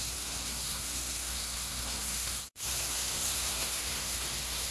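Cheese-stuffed ground-beef patties sizzling steadily on a hot griddle, just dribbled with soy sauce. The sizzle cuts out for a moment about two and a half seconds in, then carries on.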